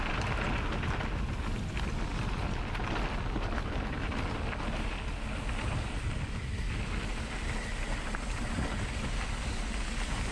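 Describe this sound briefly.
Wind buffeting a GoPro action camera's microphone on a moving mountain bike: a steady, heavy rumble peppered with small clicks and rattles from the bike.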